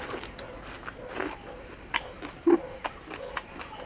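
Close-up chewing of a mouthful of rice and cooked mustard greens (lai saag): irregular wet smacks and short crunchy clicks, the loudest about two and a half seconds in.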